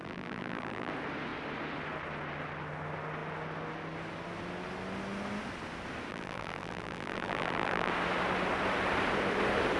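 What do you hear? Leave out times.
Sport bike engine running under way.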